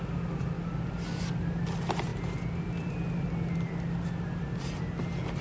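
A steady low hum with a faint tone that slowly slides down in pitch and back up, and a few brief rustles of crepe-paper streamer being handled and pressed onto a paper to-go box.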